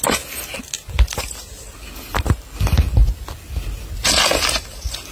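Handling noises of a large landed fish being held in a cord landing net on stones: scattered clicks, rustles and dull knocks, with a longer scraping rustle about four seconds in.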